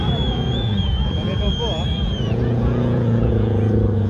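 Suzuki 4x4's engine running steadily as it wades through a river, under crowd chatter and shouts. A long, slightly wavering high whistle is heard for about two seconds, falling off at its end.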